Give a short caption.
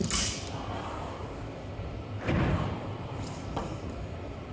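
A few separate knocks and thuds echoing in a large gym hall.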